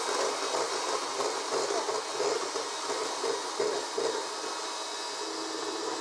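Electric hand mixer running steadily, its beaters beating eggs and sugar in a stainless steel bowl.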